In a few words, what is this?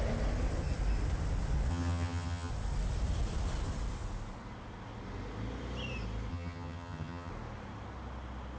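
sports car engine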